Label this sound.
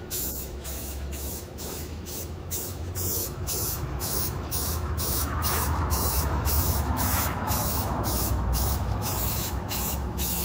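air spray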